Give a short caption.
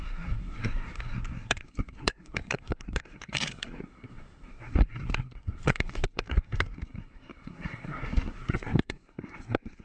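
Handling noise from an action camera strapped to a puppy's harness: repeated clicks, knocks and rattles as the puppy moves.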